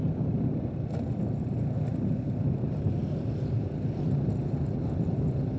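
Motor vehicle engine running at a steady speed, its hum mixed with constant road and wind noise.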